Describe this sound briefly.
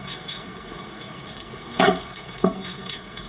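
Metal knitting needles clicking faintly against each other while stitches are purled.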